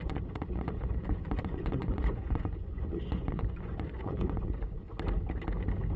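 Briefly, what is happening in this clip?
Gusty wind rumbling on the microphone of a camera aboard a boat on choppy water, with the water washing and splashing around the hull.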